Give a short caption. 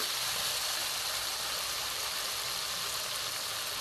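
Frog meat sizzling in hot oil in a steel wok while a metal slotted spatula stirs and scrapes it, with many sharp clicks of metal on the wok.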